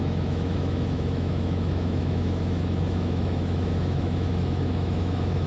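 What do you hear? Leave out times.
Sonex light aircraft's piston engine and propeller droning steadily in level flight, heard from inside the cockpit.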